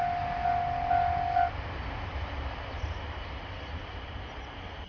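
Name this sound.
railroad crossing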